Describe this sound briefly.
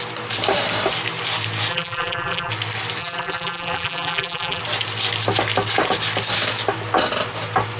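Rubbing, brushing and light tapping of hands and a small tool on a decoupaged metal tray.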